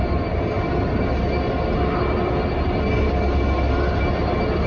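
A DRS Class 66 diesel locomotive, whose EMD two-stroke V12 engine runs at low power as it creeps along on its own, gives a steady deep throb. Faint, steady whining tones sit over it.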